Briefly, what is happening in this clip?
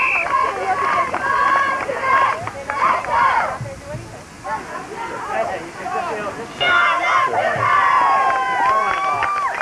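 Many voices overlapping at once, players and spectators talking and calling out at a football game.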